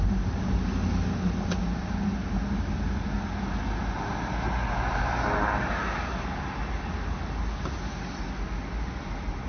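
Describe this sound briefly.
Car driving on a wet road, heard from inside the cabin: steady low engine and tyre rumble.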